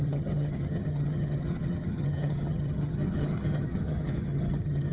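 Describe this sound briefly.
Steady low rumble in a glider's cockpit in flight, unchanged throughout.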